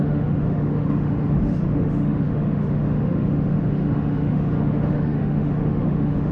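Steady rumble and hum inside a moving R160A subway car: wheels running on the rails with the drone of the running gear, unchanging in level.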